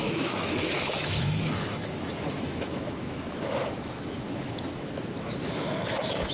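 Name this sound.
metal object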